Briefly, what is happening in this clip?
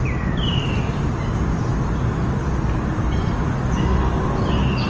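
Wading birds giving short, high, downward-slurred calls in scattered clusters over a steady low background noise.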